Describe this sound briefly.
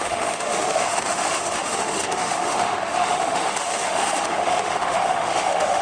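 Plastic toy police car pushed by hand along a rough concrete wall top, its plastic wheels rolling and grinding with a steady whirring rattle and a few clicks.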